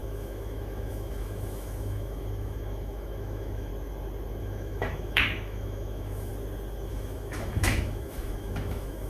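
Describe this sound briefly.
Snooker cue and balls: a handful of separate sharp clicks and knocks of cue tip on cue ball and ball on ball.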